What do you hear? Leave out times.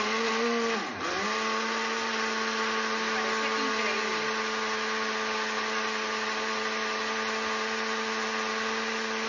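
Smeg personal blender puréeing papaya, its motor running with a steady hum.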